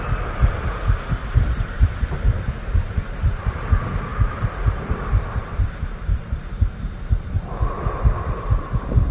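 Deep, pulsing low rumble from the soundtrack of a lunar module ascent stage lifting off the Moon, with several irregular low pulses a second. Over it a faint hiss swells twice.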